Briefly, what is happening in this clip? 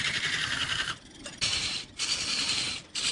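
Turning tool scraping and cutting into wood spinning on a lathe, a steady hiss that stops and restarts abruptly many times.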